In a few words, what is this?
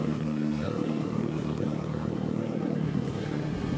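bus engine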